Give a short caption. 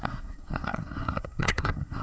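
Phone handling noise: a run of irregular knocks and crackles as the phone is gripped and moved about, over a low rumble.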